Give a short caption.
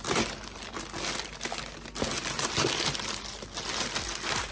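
Plastic poly mailer bag crinkling and rustling as it is handled and opened.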